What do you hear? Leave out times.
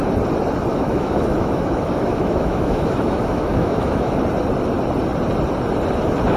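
Ocean surf breaking and washing up the beach, a steady rushing noise, with wind buffeting the microphone.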